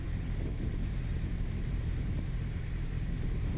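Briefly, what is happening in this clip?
An engine running steadily with a low, even drone, under a constant rush of storm wind and rain noise.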